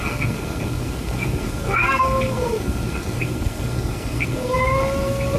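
A house cat meowing twice, faintly: a short call that rises and falls about two seconds in, then a longer, steadier call near the end.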